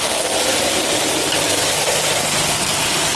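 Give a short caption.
Potatoes and porcini mushrooms frying in a hot pan.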